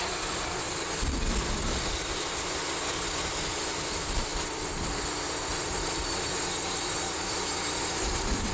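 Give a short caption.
Wood-Mizer portable band sawmill running its band blade through an oak log.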